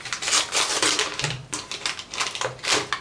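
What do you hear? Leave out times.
Paper packaging crinkling and tearing as a small parcel is opened by hand.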